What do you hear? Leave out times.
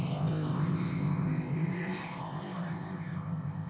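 Engines of several small stock race cars running at speed around a short paved oval. The engine note swells and fades repeatedly as cars pass close by.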